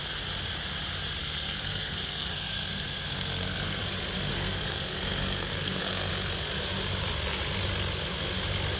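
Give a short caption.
Multirotor crop-spraying drone's rotors droning steadily as it flies over the field, with wind rumbling on the microphone.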